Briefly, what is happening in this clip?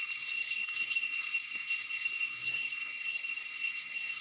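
Water trickling and dripping from the open end of a thin black plastic water pipe onto wet dirt. A steady high-pitched whine runs underneath.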